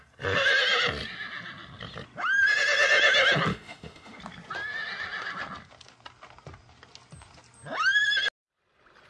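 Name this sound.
horse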